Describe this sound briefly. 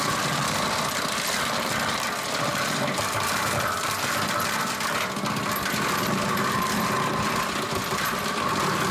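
Tractor-mounted stone crusher at work: rocks clattering and cracking in the crusher over the tractor engine.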